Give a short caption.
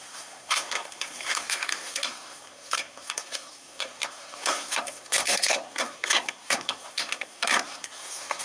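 Metal tools and parts being handled.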